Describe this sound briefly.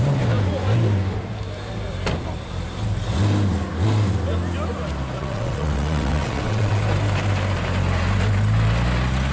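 Porsche 911 rally car's flat-six engine starting up and being blipped in short revs.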